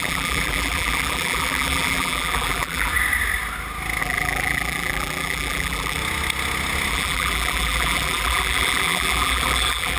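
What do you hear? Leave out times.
Go-kart engine running at racing speed, heard from on board the kart, its pitch sliding down and back up through the corners, with wind rumbling on the microphone.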